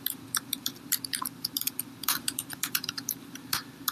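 Typing on a computer keyboard: a quick, irregular run of faint key clicks, about five or six a second.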